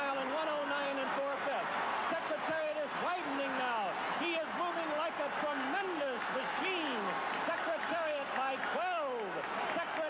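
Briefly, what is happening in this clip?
A horse-race announcer's rapid, excited call over the noise of the racetrack crowd, his voice swooping up and down in pitch.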